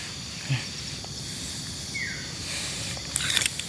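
Steady high-pitched hiss of outdoor background, with a brief crackling rustle in dry leaf litter about three seconds in.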